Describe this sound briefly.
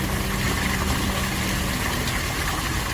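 Water pouring steadily from the mouth of a corrugated metal culvert pipe and splashing into the stream pool below.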